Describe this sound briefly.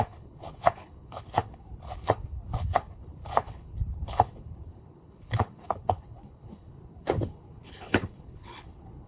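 Chef's knife dicing a red onion on a wooden cutting board.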